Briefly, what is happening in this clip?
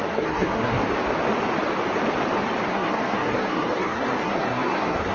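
A shallow mountain river running over stones, a steady rushing and babbling of water.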